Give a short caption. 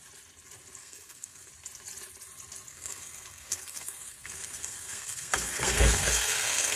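Raw meat sizzling in hot oil in a stainless steel pressure cooker. After a faint start.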